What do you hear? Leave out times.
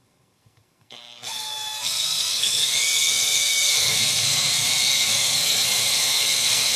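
Cordless Makita drill spinning a hole saw through a panel into a wood block, in three runs.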